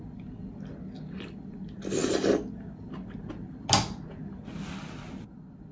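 Slurping a raw oyster and its juice from the shell: a half-second slurp about one and a half seconds in, then a sharp click, the loudest sound, about three and a half seconds in, and a shorter hissing suck after it, with faint chewing.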